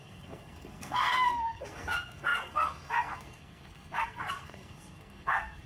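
A dog barking in a string of short, high-pitched barks, the first one drawn out and falling in pitch.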